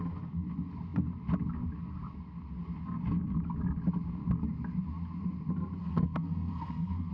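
Wind rumbling on a mast-mounted camera's microphone and the rush of water and spray from an 18-foot sailing skiff's hull moving fast under spinnaker. A few sharp knocks break through, a pair about one and a half seconds in and another pair later on.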